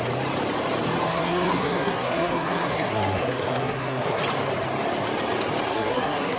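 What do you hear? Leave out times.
Off-road vehicle's engine running while driving a dirt trail.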